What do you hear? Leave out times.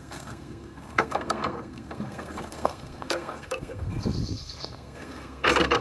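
Footsteps on dry grass and a dirt garden path, irregular crunchy steps with rustling.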